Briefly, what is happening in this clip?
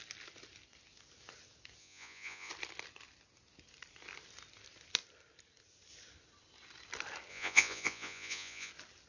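Dry leaf litter and twigs crackling and rustling softly under slow, careful footsteps, with a few sharper clicks.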